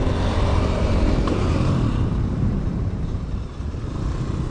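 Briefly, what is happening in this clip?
Dirt bike engine revving as the bike accelerates, its pitch climbing and dropping again and again with the gear changes, over steady wind noise.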